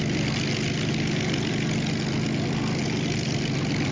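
A Hawker biplane fighter in flight, its Rolls-Royce Kestrel V12 engine and propeller running steadily at a constant pitch.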